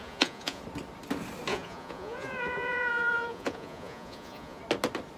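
A cat gives one long meow about halfway through, rising in pitch at the start and then easing slightly downward. Several sharp clicks come before and after it, the loudest a quick run of three near the end.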